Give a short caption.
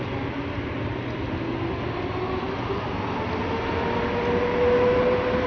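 Airbus A320neo's Pratt & Whitney PW1100G geared turbofans spooling up to takeoff thrust on the takeoff roll.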